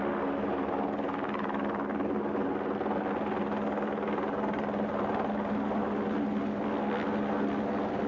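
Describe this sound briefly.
Airbus H125 (AS350 Écureuil) single-turbine helicopter hovering close by, its main rotor and tail rotor running steadily with an even, pitched rotor beat.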